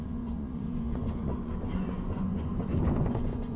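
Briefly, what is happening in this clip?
BKM 321 trolleybus heard from inside the cabin while under way.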